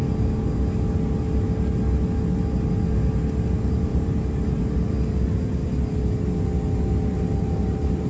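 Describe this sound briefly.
Cabin noise of an Airbus A350-900 in its initial climb after takeoff, heard beside the wing.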